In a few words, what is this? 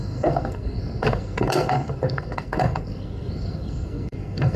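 food chopper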